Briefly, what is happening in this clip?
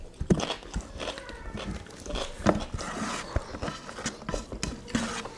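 Close-miked mukbang eating of dry fried curry chicken and rice by hand: chewing and biting with many irregular sharp crackles.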